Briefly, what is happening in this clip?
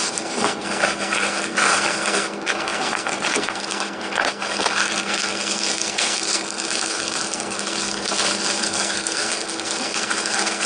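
Thin plastic takeaway bag crinkling and rustling as it is handled and emptied of soupy food into a glass bowl, with a few sharp clicks. A faint steady hum runs underneath.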